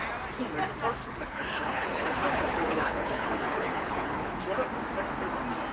Recording in front of Laverys Bar, security guard controlling the queue of people entering the bar, security taking the temperature of people before entering, passerby, chatter, opening and closing of the bar doors. This is a day before Lockdown 2 in Belfast.